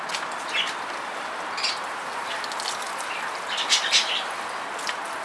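Water pouring from a watering can's rose onto potted plants and soil, a steady spattering hiss, with short bird chirps over it, loudest about three and a half seconds in.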